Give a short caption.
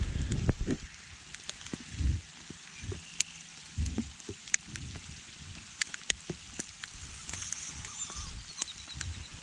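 Light rain falling on the pond and around the microphone: a steady hiss broken by scattered sharp ticks, with irregular low bumps throughout.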